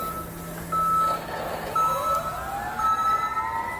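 Forklift warning beeper sounding about once a second, with a machine whine that rises and then falls in pitch from about two seconds in.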